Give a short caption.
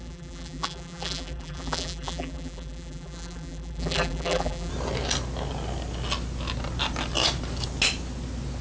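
Ring-pull lid of a sardine tin being pried up and peeled off.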